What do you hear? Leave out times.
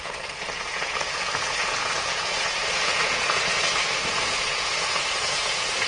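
Sharp clinks and scrapes of a utensil stirring in a pan.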